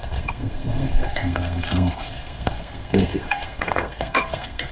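A wooden spatula stirring and scraping vegetables frying in a stainless steel saucepan, over a steady sizzle. Frequent short clicks and knocks come from the spatula against the pan, with a cluster of duller knocks a little over a second in.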